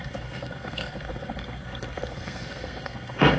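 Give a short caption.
Pot of chicken and potato stew simmering in water on the stove: steady bubbling with scattered small pops.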